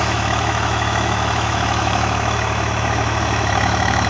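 Wheat thresher running steadily during threshing: a continuous machine drone with a low, even hum.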